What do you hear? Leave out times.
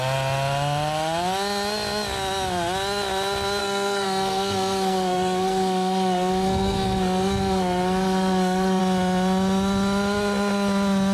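Husqvarna 560 XP 60 cc two-stroke chainsaw with an 18-inch bar cutting into a large beech trunk at full throttle, its engine pitch dipping and recovering under the load of the cut.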